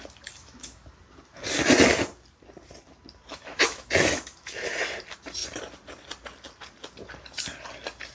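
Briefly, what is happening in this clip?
Close-miked eating sounds: ramen noodles and stew broth slurped in several loud bursts.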